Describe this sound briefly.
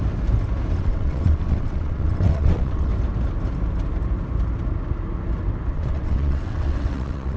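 Steady low rumble of a car being driven.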